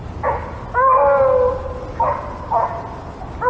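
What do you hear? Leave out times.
Rabbit beagles baying as they run a rabbit on its scent.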